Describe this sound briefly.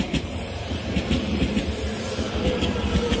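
Odakyu electric commuter train passing close by, its wheels clacking over the rail joints in quick rapid clicks, with a faint whine that falls in pitch.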